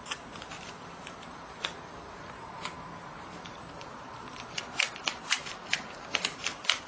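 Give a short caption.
Marmot crunching on a biscuit. A few scattered crisp crunches come first.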